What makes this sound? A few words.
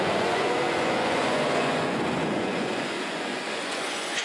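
tractor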